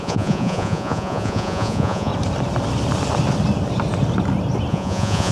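Outdoor wind noise rumbling on the microphone, with one sharp tap a little under half a second in and a few fainter clicks later.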